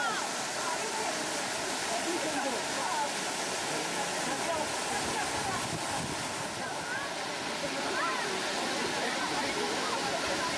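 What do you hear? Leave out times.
Steady rush of a waterfall, with faint voices of people talking under it.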